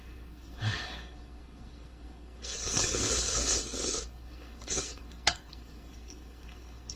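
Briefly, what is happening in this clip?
Slurping instant ramen noodles.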